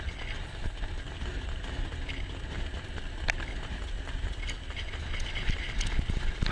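Wind buffeting the microphone of a camera on a harness-racing sulky at speed, over the steady low rumble of the sulky and trotting horse on the dirt track.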